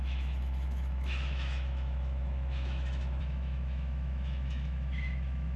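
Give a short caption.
A heavy machine's engine running steadily at one constant pitch, with metallic clanks and squeaks over it.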